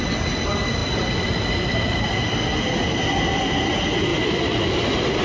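Stockholm metro train approaching unseen, its wheels squealing in several steady high tones over a low running rumble that grows louder near the end.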